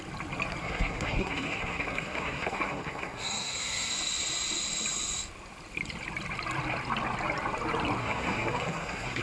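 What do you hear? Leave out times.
Scuba diver breathing through a regulator underwater.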